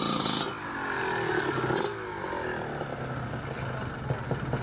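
Motocross bike engines running and revving, a rev dropping away about two seconds in, with the sound changing abruptly at cuts between shots.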